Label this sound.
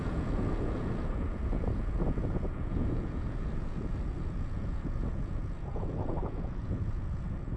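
e-bike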